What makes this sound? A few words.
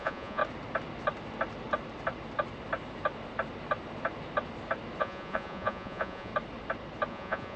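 truck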